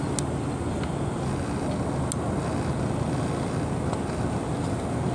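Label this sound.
ambient rumble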